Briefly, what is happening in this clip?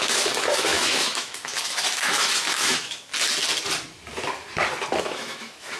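Clicks, taps and knocks of parts being handled and fitted inside a computer case.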